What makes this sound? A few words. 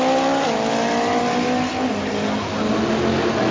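race car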